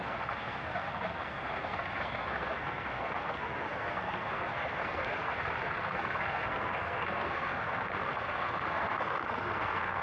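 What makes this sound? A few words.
bicycle tyres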